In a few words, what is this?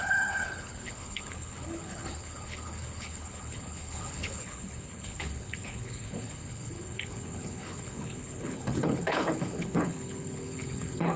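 rooster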